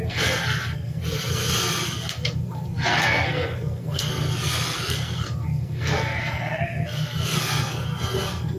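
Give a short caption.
A man breathing hard through a set of squats.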